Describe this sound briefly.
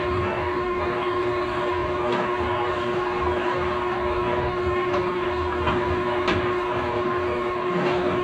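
Fluorescent tube light fixture giving a steady electrical hum made of several held tones.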